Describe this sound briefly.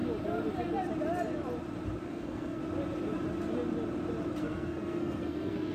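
Fire engine's motor running with a steady drone, with distant voices calling faintly over it.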